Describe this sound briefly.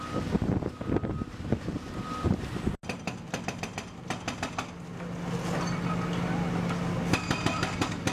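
Heavy demolition machinery at work.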